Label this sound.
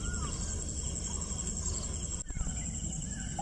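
water splashing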